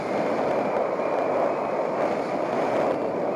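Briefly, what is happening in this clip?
Airflow rushing over the microphone of a paraglider in flight, a steady noise that dips briefly a few times, with a variometer's short beeps at shifting pitch over it, the sign of climbing in a thermal.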